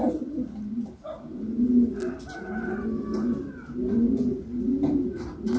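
Domestic pigeons cooing: a run of low, rolling coos, about two a second, with a few faint clicks.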